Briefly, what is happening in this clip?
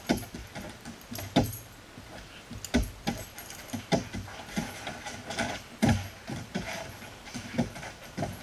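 Two Labradors scrambling after bubbles on a wooden floor: irregular clicks, knocks and scuffs of claws and paws.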